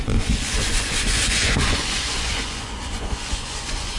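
Fingers brushing over the paper page of an open hardback picture book: a soft rustle lasting a second or two, with one light tap midway.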